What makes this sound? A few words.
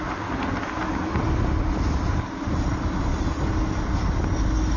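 crossing bell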